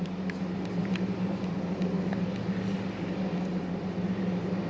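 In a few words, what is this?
engine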